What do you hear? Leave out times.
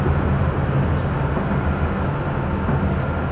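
Tram running on its rails, heard from inside the passenger car: a steady low rumble of wheels on track, with a faint whine that slowly rises and falls and a few sharp clicks.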